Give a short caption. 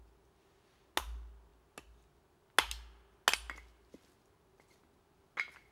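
Small pieces of wood being chopped by hand: irregular sharp knocks and cracks, some single and some in quick succession.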